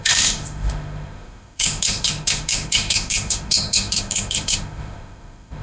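A quick run of about fifteen short, crisp scratching strokes, around five a second, lasting about three seconds, from a hand tool working at the repair bench, with one brief scratchy noise just before.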